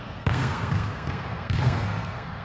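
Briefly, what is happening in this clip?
Basketballs bouncing on a hardwood gym floor as several players dribble and shoot around, dull thuds overlapping one another.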